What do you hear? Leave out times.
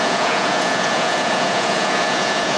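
Airbus A330-243's Rolls-Royce Trent 772B turbofan engines running steadily: a loud, constant rushing noise with a steady high whine over it.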